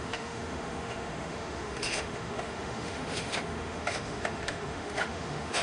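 Light metallic clicks and clinks, about half a dozen spread through the second half over a steady background noise. They come from a 24-tooth carbide-tipped blade being seated on a circular saw's arbor and handled inside its guard.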